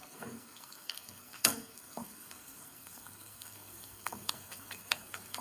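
Chicken pieces frying in oil in a pan, with small irregular crackles and spits that grow busier near the end. One sharp knock about a second in.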